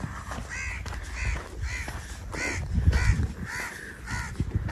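Crows cawing: a run of short, harsh caws, about two a second, over a low rumble.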